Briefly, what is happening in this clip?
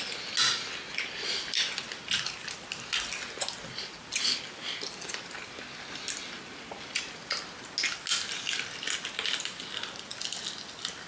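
Two people biting and chewing chicken feet and fries: a steady run of short eating clicks.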